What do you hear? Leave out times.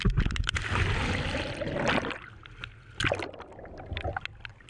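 Water rushing against a camera mounted on the front of a wakeboard as the board skims the lake under tow.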